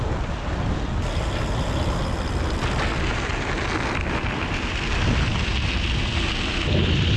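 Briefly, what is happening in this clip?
Wind buffeting the microphone of a camera riding low on a moving folding e-bike, over the rolling noise of its tyres.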